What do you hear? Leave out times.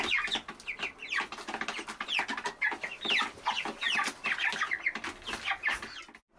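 A flock of young chickens and hens clucking and calling, with many short calls overlapping continuously.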